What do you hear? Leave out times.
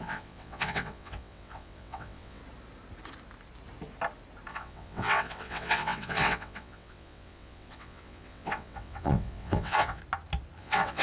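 Balls being played on a tin tabletop game of skill, clattering against the metal rim and dropping into brass cups.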